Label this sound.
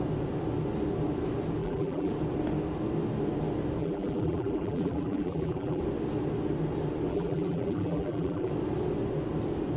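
machine hum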